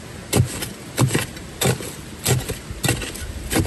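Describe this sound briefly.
A hand tool digging into the ground.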